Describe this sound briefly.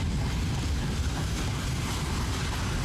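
Train running on rails.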